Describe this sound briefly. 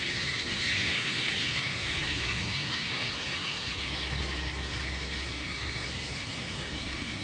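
Steady workshop machinery noise.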